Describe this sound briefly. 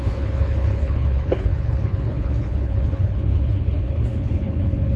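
Steady low outdoor rumble, the kind of traffic and wind noise an open-air phone recording picks up.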